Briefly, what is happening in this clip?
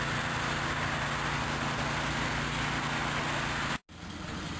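Diesel engine of a steam-outline miniature locomotive running with a steady hum.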